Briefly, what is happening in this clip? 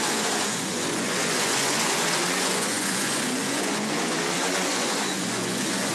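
Several pit bike engines revving loudly together, their pitch climbing and dropping again and again as the riders accelerate and back off around the corners.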